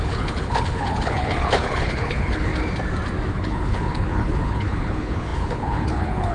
New Taipei City - Sound waving bamboo
Sound waving bamboo, In the Park, Distant sound of school, Zoom H4n+ Soundman OKM II